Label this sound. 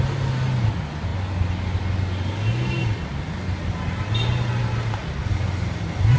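car engine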